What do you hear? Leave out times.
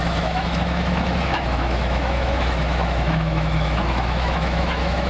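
Crawler bulldozer's diesel engine running steadily under load as its blade pushes through stumps and brush.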